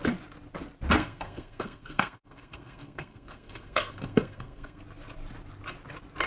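Hands kneading maida dough in a stainless steel bowl, with extra flour worked in: faint, irregular pressing and slapping sounds, a handful sharper than the rest.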